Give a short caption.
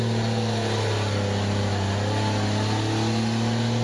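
ERF E10 tipper's Cummins straight-six diesel, straight-piped with no silencer, pulling steadily under load up a steep hill, heard from inside the cab.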